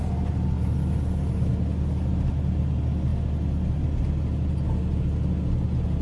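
Caterpillar 140K motor grader's diesel engine running steadily as the machine grades crushed rock, heard from inside the cab as an even low drone.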